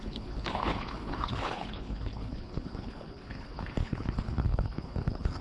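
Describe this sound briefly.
Footsteps of a person walking over the dirt, twigs and gravel of a creek bank: irregular steps and small crackles throughout.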